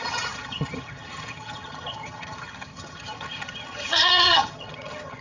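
A goat bleats once, a single wavering call about half a second long, a little past the middle.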